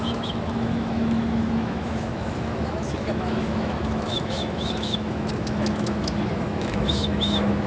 Soundscapes > Urban
Woman feeding squirrels
Woman calling squirrels to give them peanuts
woman, park, walk, recording, field